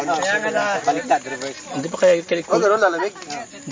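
Men talking, their voices overlapping, over a faint steady hiss.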